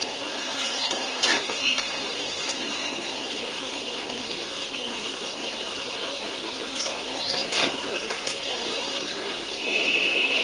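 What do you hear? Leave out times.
Capstan lathe running and cutting metal, with steady machine noise and a few sharp knocks as the turret tools are brought to the work.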